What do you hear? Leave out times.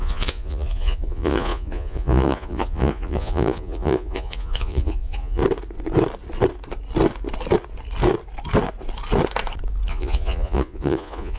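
Close-miked biting and chewing of frosty ice chunks: rapid, squeaky, crunchy crunches in a steady chewing rhythm, over a steady low hum.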